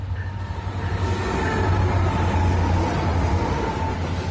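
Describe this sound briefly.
Freight train's diesel locomotive air horn sounding.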